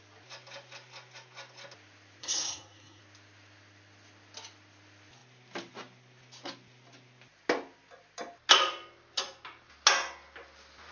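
Steel parts of a homemade loader, hydraulic cylinders, pivot pins and bolts, being handled and fitted: a run of light metal ticks at first, a short scrape, then several sharp metal clanks and knocks in the second half.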